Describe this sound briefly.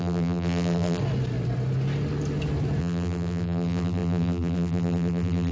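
Formula Offroad hill-climb buggy's engine revving hard, its pitch swinging up and down again and again as the throttle is worked on the climb.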